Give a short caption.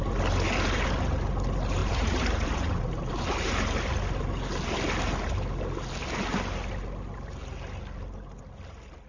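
Sea and wind noise.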